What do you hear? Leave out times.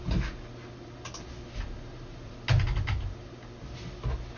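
Typing on a Logitech computer keyboard.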